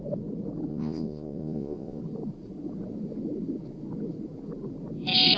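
Reversed, chopped-up audio fragments from a necrophonic ITC sound bank, playing as a dense, jumbled low sound, with a short hissy burst about half a second in and a louder one near the end.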